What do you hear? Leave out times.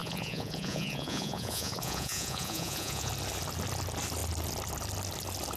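Egg curry simmering in a large metal wok, bubbling and sputtering steadily.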